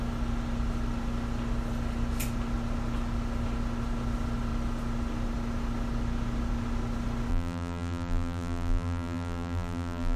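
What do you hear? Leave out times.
Tokyu 2020 series electric train coming to a stop at a station.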